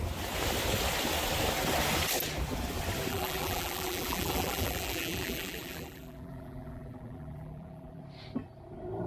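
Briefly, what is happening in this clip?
Small outboard motor driving a wooden boat.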